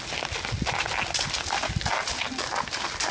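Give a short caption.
Horse's hooves stepping: irregular knocks and clops, with a person's voice at times.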